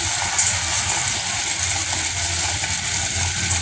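Onions frying in oil in an aluminium pot, a steady sizzle with small crackles.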